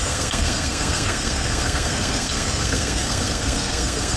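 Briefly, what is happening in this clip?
Steady hiss and low rumble of portable gas burners lit under a cast-iron skillet and a clay rice pot, with the octopus stir-fry simmering. A few faint clicks of chopsticks against the pan.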